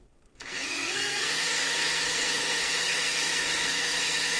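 Ryobi ONE+ cordless drill spinning a coin ring on a rubber polishing cone pressed into 0000 steel wool. It stops at the start, spins back up about half a second in with a rising whine, runs steadily, then cuts off near the end.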